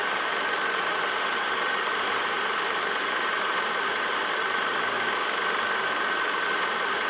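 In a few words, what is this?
film soundtrack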